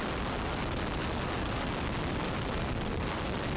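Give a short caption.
Wind buffeting a microphone on the bow of a 29-foot big-block powerboat running at high speed through chop, a loud steady rush with the boat's engine and hull noise underneath.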